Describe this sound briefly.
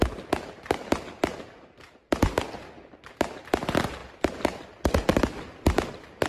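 Consumer fireworks going off in a home display.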